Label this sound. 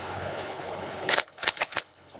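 airsoft gun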